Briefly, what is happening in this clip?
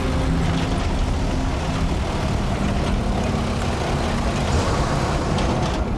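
Open four-wheel-drive vehicle being driven along a bush track.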